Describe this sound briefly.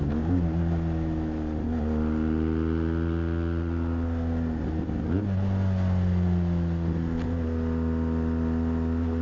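BMW GS Adventure LC's boxer-twin engine pulling up a mountain road, heard from the rider's seat. Its note rises and falls with the throttle and breaks off briefly several times before climbing again.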